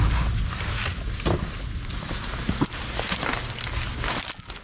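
Metal fittings on a draft horse's harness jingling and clinking as the harness is handled, with a few knocks. The jingling grows louder in the second half.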